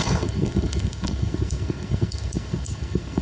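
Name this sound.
fire tongs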